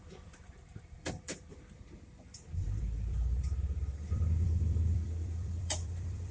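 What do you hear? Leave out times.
Car engine and drive noise heard from inside the cabin of a 1965 Pontiac.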